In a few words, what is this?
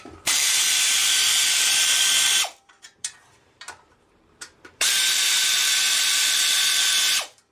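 ratchet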